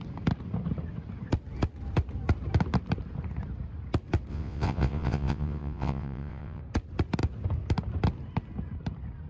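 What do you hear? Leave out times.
Aerial fireworks display.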